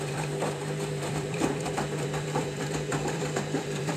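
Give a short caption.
Candy Grand'O Vita washing machine running through a rinse.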